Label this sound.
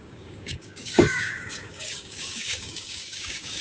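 bird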